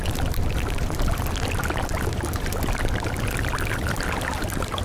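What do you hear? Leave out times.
Steady, unbroken sound of running, pouring water, used as the cover track of a subliminal audio.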